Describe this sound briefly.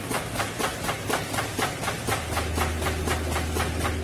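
Automatic walnut-cake packaging machine running.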